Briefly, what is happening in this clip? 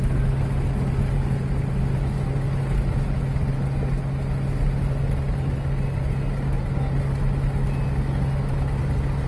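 A car at highway speed heard from inside the cabin: steady road and engine noise with a constant low hum.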